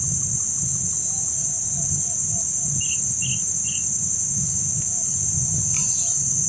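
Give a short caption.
Steady, high-pitched insect chorus, a continuous trilling drone, over a low background rumble.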